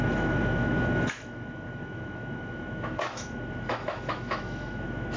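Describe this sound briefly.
Inside an electric train's driver's cab.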